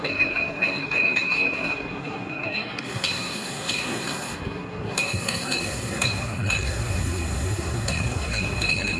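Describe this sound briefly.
Glass beer bottles clinking against each other as they ride a stainless-steel slat chain conveyor, a constant patter of small glassy ticks. Behind it, bottling-line machinery keeps up a steady high whine and a low rumble.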